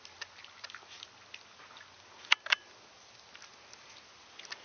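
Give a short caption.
Five-week-old standard poodle puppies playing and lapping water from a plastic bowl: scattered small mouth and snuffling noises.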